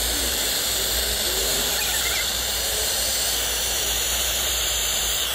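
Brazing torch flame hissing steadily while it heats a copper refrigerant pipe joint on a deep freezer's cooling coil.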